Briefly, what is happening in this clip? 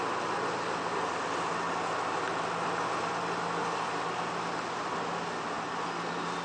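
Small narrow-gauge park railway diesel locomotive and its open passenger cars running past.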